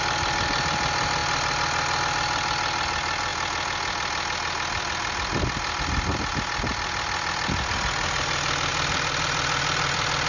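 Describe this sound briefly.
Diesel truck engines idling steadily in open engine bays.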